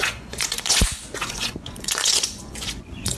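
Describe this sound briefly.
Clear, bubble-filled slime squeezed and pressed by hand.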